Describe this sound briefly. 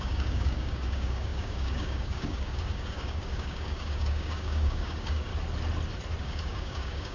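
Steady rain falling, with scattered raindrop ticks over a low steady rumble.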